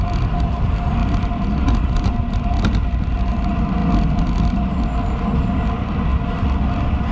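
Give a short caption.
Steady rush of wind buffeting a GoPro's microphone on a road bike riding at about 36 km/h on Roval Rapide CLX 50 carbon wheels, mixed with road noise from the rolling bike.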